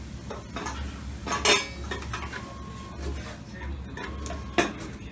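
Restaurant dishes and cutlery clinking over a low steady room hum, with two sharper clatters, about one and a half seconds in and near the end.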